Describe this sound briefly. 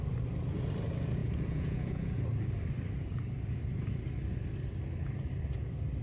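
Steady low rumble of road traffic.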